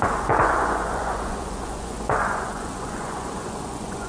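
Gunshots in open country: three sharp reports within the first second, two of them close together, and a fourth about two seconds in, each with a trailing echo.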